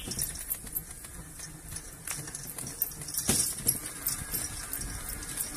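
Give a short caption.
Wind rumbling on the microphone of a camera carried along the road, with handling crackle.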